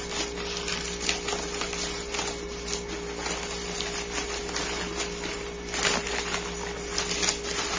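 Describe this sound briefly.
Plastic mailer bag and bubble-wrap packaging crinkling and rustling in the hands as a book is pulled out, a string of faint irregular crackles. A steady low hum runs underneath.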